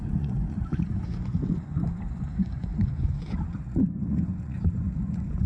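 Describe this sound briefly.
Muffled underwater noise picked up by a submerged phone: a steady low rumble with scattered clicks and knocks.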